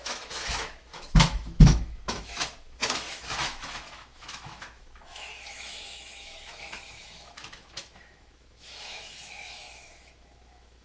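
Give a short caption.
Handling noises.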